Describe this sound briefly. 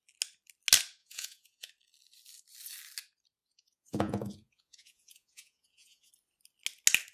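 Fresh celery stalks snapped and torn apart by hand.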